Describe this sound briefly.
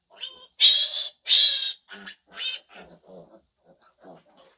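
A piglet squealing as it is held for an intramuscular injection.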